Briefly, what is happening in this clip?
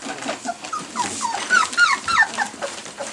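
Young Bernese Mountain Dog puppies whimpering and yipping.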